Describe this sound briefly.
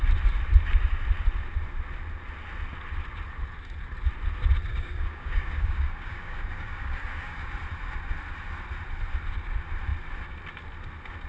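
Wind buffeting the microphone of a bike-mounted camera with a heavy rumble, under the steady hiss and rattle of mountain bike tyres rolling fast on a dirt and gravel road.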